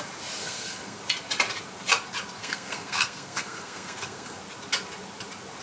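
Playing cards being handled and set onto a house of cards: a scatter of light clicks and rubs between about a half and three and a half seconds in, and one last sharp click at about five seconds.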